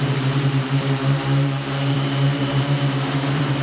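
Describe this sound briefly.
Large multirotor drone's electric motors and propellers spinning steadily, a loud droning hum with a rushing hiss of prop wash.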